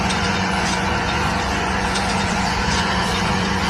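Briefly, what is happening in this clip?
Miniature model tractor running steadily while pulling a tine cultivator through loose soil: a continuous motor hum with a constant pitch.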